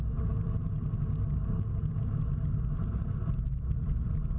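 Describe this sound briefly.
Steady low rumble of wind on the microphone mixed with tyre noise on wet asphalt, picked up by a camera on a road bike riding at about 40 km/h in the rain.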